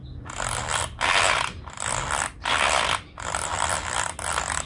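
A roll-off film system on motocross goggles being pulled repeatedly, winding clear film across the lens with a ratcheting rasp. There are about seven short pulls, roughly one every two-thirds of a second.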